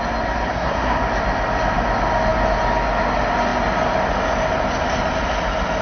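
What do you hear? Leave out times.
Diesel train accelerating.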